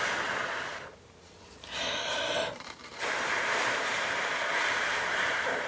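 A person blowing hard by mouth onto wet acrylic paint on a wooden panel, pushing the paint outward into petals: three long airy blows with short breaks for breath between them.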